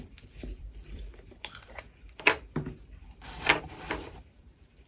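Small handling sounds as a plastic acrylic paint bottle is opened and the canvas board is turned on a cutting mat: a few short scrapes and clicks, the two loudest about two and a half and three and a half seconds in.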